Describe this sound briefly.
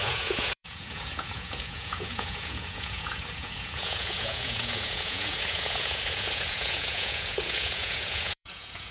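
Beef bones searing hard in hot oil in a cast-iron pot over a campfire, a steady loud sizzle with scrapes of a wooden spatula stirring them. The sizzle drops and comes back louder in turns, changing abruptly a few times.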